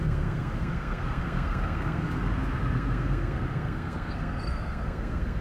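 Street traffic noise: a steady rumble of passing vehicles. Faint short high chirps come in during the second half.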